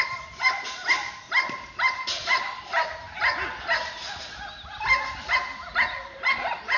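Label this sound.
dog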